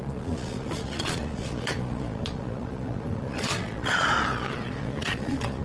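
Small clicks and taps from handling planner pages and sticker sheets, a few spaced seconds apart, with a short papery rustle about four seconds in.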